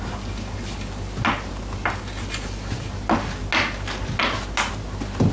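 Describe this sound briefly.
A dozen or so sharp knocks and clicks at irregular intervals over a faint low hum.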